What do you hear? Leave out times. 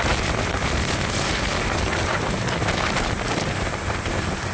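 Wind buffeting the microphone aboard a small boat under way on open water, a loud, even rumble with the hiss of the water around the hull.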